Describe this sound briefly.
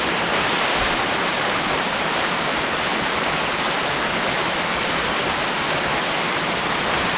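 Steady rain falling on leafy trees: an even, unbroken hiss.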